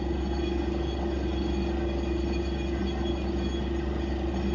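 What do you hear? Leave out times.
Borewell drilling rig running steadily, its engine and air compressor droning with a constant tone, while water blown up from the bore splashes out in a spray around the drill head: the borehole has struck water.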